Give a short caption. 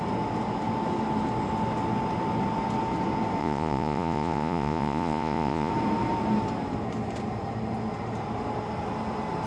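Cabin noise of an Airbus A220 rolling out on the runway after landing: a steady rumble with a steady whine from its Pratt & Whitney PW1500G geared turbofan engines.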